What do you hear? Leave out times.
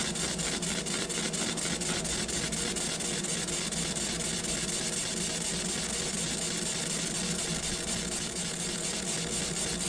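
Laser engraver marking a logo into a silver coin: a steady fan hum and whine with a fine, rapid, even buzz from the laser working the metal.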